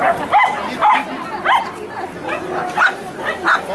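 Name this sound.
dog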